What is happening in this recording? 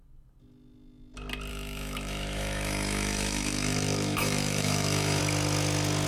Espresso Coffee Machine